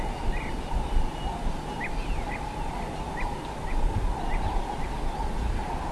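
A bird chirping: about ten short, sharp notes at irregular intervals over a steady low background rumble.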